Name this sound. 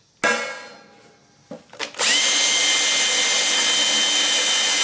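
electric drill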